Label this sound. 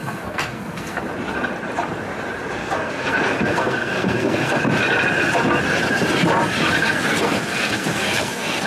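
steam locomotive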